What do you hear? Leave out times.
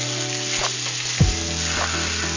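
Butter sizzling and spitting as flour-dredged chicken breasts fry in a stainless steel skillet, with a steady hiss and scattered sharp clicks of a metal fork against the pan as the pieces are turned.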